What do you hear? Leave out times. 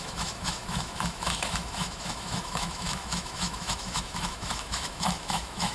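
Starter housing being fitted onto a Stihl 026 chainsaw and its screws turned in with a T-handle driver.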